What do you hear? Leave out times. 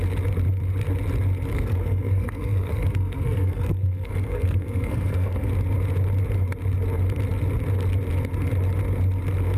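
Steady loud rumble of a bicycle rolling along a wet road, picked up as road and frame vibration by a GoPro Hero 2 camera mounted on the seat post.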